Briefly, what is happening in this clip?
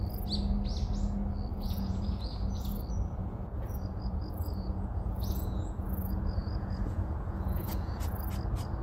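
Insects chirping in an even, fast-repeating rhythm, with birds chirping now and then over a low steady hum.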